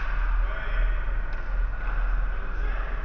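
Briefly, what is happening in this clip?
Floor hockey play on a gym floor: a few sharp clacks of sticks and ball.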